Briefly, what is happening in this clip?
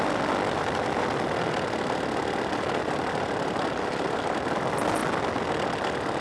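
Two-stroke Husqvarna chainsaw engine, converted to drive a giant-scale radio-control model plane, running steadily with its propeller as the plane taxis. It is heard close up from a camera mounted on the plane.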